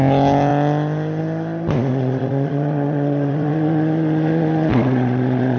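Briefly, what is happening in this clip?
Ford Fiesta Rally3 cars taking a tight corner one after another, their turbocharged three-cylinder engines revving hard. Each car's revs climb in steps through quick gear changes as it accelerates away.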